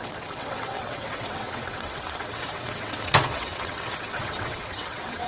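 Aviyal, vegetables in coconut gravy, simmering in the pot: faint steady bubbling as its water cooks off, with one sharp click about three seconds in.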